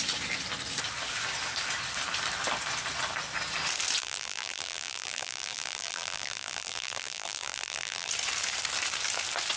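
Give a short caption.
Eggs frying in oil on a large flat iron griddle: a dense crackling sizzle full of spatters.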